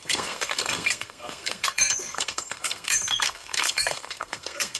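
Rapid, irregular metallic clinking and jingling throughout, many small sharp knocks of metal on metal, some ringing briefly.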